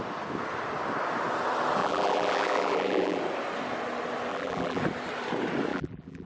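Wind buffeting the microphone, swelling to a peak about two and a half seconds in and then easing, with a faint engine hum underneath. The sound changes abruptly near the end.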